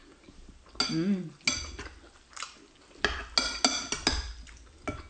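Metal spoon and fork clinking against a ceramic soup bowl as they stir the soup: a string of sharp, ringing clinks, bunched most closely about three to four and a half seconds in.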